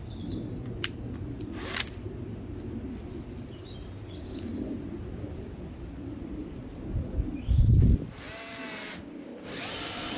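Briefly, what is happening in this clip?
Hammer blows on wood: a handful of strikes.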